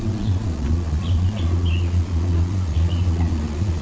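Several short, high bird chirps in quick succession in the middle, over a steady low hum.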